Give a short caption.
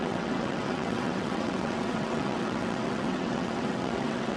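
Light aircraft's engine and propeller droning steadily in level flight, with an even rush of air noise over it.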